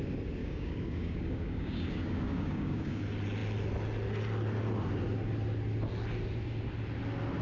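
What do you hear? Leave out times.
Large tractors driving past one after another, their diesel engines running with a low hum that swells as each one goes by.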